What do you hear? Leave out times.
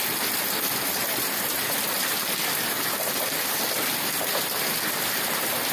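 Steady rain falling, an even wash of noise with scattered individual drop hits.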